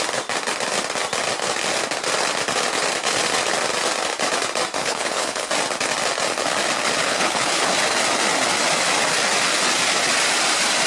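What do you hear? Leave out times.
Long strings of firecrackers going off in a continuous, dense crackle of rapid bangs.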